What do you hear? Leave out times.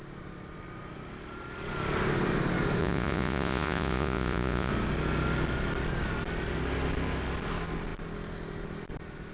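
ATV (quad bike) engine running under way, revving up and easing off by turns as it is ridden along a muddy dirt track.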